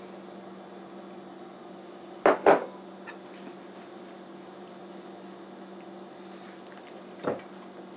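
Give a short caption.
Hand whisk stirring batter in a glass mixing bowl: faint scraping and ticking over a steady low hum.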